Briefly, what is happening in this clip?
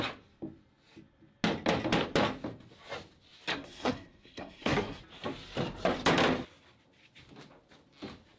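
Pieces of pallet wood knocking and clattering as they are handled and stacked.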